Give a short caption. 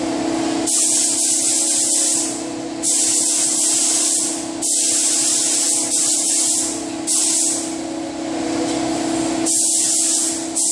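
SATA paint spray gun spraying a car fender.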